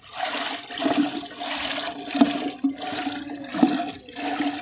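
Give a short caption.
A traditional rope-pulled wooden churning staff spinning back and forth in a pot of milk.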